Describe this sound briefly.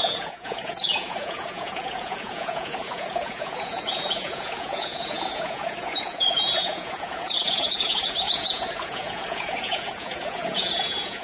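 Birds chirping in short scattered calls, some sliding downward in pitch, over a steady high insect drone.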